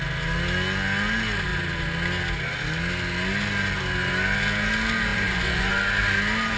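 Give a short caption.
Arctic Cat 700 snowmobile engine running under load through deep powder.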